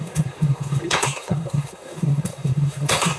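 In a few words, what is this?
knitting needles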